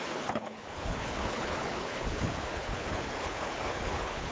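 Fast-flowing river water rushing steadily, with wind rumbling on the microphone from about a second in. A single short sharp click about half a second in.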